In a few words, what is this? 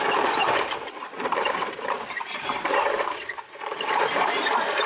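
horse cart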